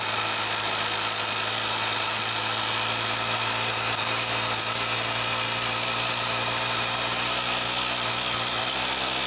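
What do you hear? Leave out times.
Hand-built miniature single-cylinder steam engine running fast on boiler steam: a steady whir over a hiss. As the engine warms up.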